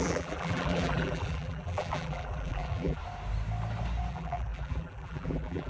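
KiHa 75 series diesel railcar passing close by, with a loud rush of wheel and rail noise at the start, then its diesel engine drone fading as it pulls away down the line. A series of short beeps sounds from about two seconds in to about four and a half.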